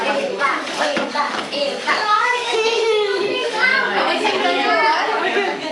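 Indistinct chatter of several voices at once, children's high voices among them, with no clear words.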